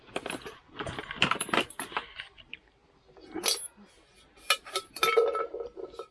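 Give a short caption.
Metal livestock bells and their fittings clinking and clanking as they are handled with leather collar straps.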